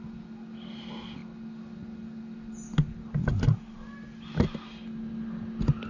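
A steady low hum from the running Macintosh SE setup, with a cluster of sharp clicks and clunks about halfway through and a couple of single knocks after it, from the external floppy drive and its disk being handled.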